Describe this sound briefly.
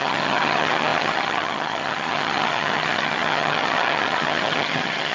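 Miniature live-steam model of a GWR 1400-class tank locomotive running steadily along its track, heard from on board: a continuous mix of steam exhaust and wheels running on the rails.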